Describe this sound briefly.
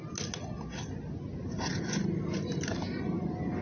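Pliers working at the foil seal on a new plastic engine-oil bottle: a few sharp clicks and snaps as the seal is pierced and torn off, with light scraping and crinkling between them.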